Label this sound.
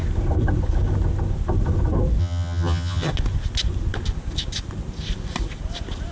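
tennis racket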